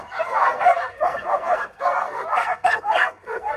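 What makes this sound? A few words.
dog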